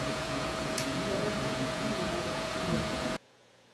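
Room tone in a procedure room: a steady hiss with a faint steady whine and one light click about a second in. The sound cuts out abruptly to silence shortly before the end.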